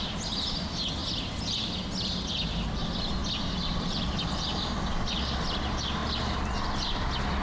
Berlin: Vermessungspunkt Maybachufer / Bürknerstraße - Klangvermessung Kreuzkölln ::: 22.05.2011 ::: 05:22
22 May 2011, 05:22